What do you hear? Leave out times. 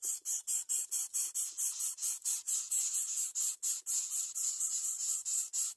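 Greater coucal nestlings begging.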